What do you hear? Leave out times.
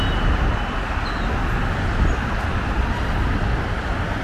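Steady noise of heavy traffic on a multi-lane highway, tyres and engines blending into a constant wash with a strong low rumble.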